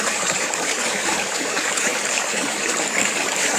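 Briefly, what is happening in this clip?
Small mountain stream running steadily over stones, with a constant high-pitched insect chorus, such as cicadas, held above the water noise.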